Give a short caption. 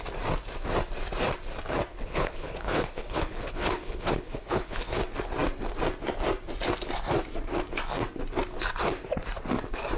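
Refrozen shaved ice being bitten and chewed, a fast, continuous run of crisp crunches.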